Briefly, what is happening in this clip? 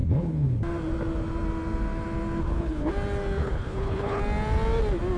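Sport motorcycle engine heard from the rider's seat over wind noise. It holds steady revs.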